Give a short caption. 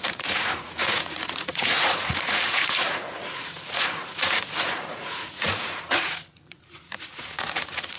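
Dry red dirt crumbled and poured by hand, the grains hissing and crunching as they fall back onto loose dirt.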